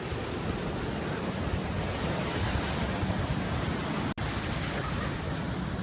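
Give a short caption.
Heavy storm surf rushing in and breaking against an eroding sandy shore, a steady dense roar of water.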